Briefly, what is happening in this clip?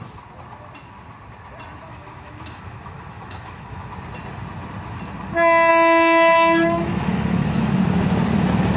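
A passenger train approaching, growing louder.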